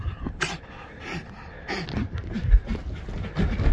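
Jack Russell terrier panting in short, irregular breaths at close range during rough play, with a few low thumps from the phone being knocked about.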